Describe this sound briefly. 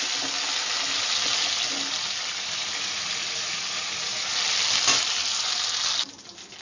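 Chicken pieces frying in hot oil in a metal kadai, a loud steady sizzle as they are stirred with a metal slotted spoon, with a few sharp knocks of the spoon on the pan.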